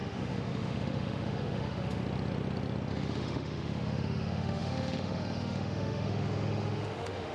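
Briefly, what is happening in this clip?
An engine running steadily, a low hum over the noise of surf and wind on the microphone.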